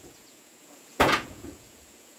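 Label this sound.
wood striking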